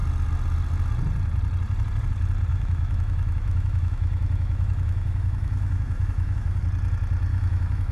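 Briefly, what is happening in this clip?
BMW F750GS motorcycle's parallel-twin engine running as the bike is ridden, its note shifting with speed early on.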